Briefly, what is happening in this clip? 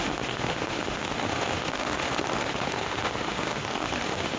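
Steady heavy rain falling on concrete and standing floodwater.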